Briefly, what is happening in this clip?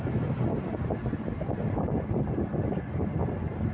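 Car driving, heard from inside the cabin.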